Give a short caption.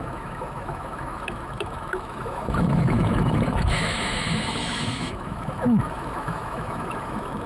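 Scuba regulator breathing, muffled through an underwater camera housing.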